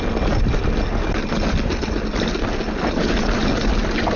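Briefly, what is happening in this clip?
Giant Trance Advanced Pro 29 mountain bike rattling and clattering over a rough dirt trail, tyres crunching on rock and gravel, with wind buffeting the microphone.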